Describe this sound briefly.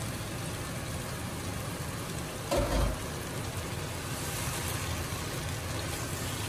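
Dal sizzling in a pot of hot oil and masala as it is stirred in with a wooden spoon. The frying is steady.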